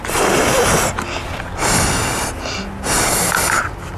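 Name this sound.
hissing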